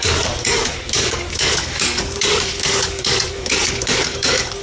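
Soda fountain dispensing in short spurts as its levers are pressed one after another: a quick run of brief fizzing gushes, about two a second, over a steady machine hum.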